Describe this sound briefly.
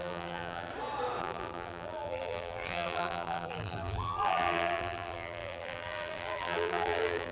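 Dodgeballs thudding and bouncing on a gymnasium floor amid players' shouts and calls, all echoing in the hall.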